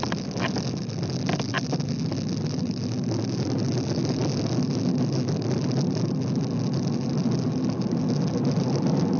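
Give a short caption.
Wind rushing over the microphone of a bicycle speeding downhill.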